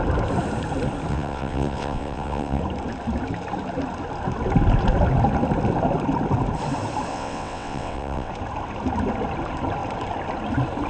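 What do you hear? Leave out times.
Scuba diver breathing through a regulator underwater.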